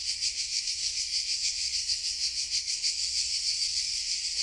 Marangunićevo šetalište, Split, Croatie - Crickets in Split
Crickets in Split, Croatia, Zoom H6
Splitsko-dalmatinska županija, Hrvatska, 24 July